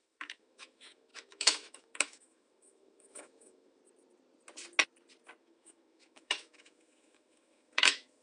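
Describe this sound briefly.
Scattered sharp taps and knocks of wood and hand tools being handled on a workbench.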